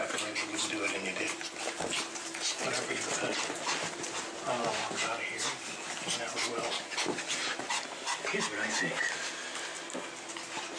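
A dog and a puppy play-fighting: panting and scuffling, with many small clicks and scrapes throughout.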